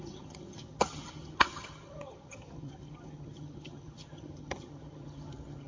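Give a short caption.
Pickleball paddles hitting a plastic ball and the ball bouncing on the hard court: about a dozen sharp pops at irregular intervals.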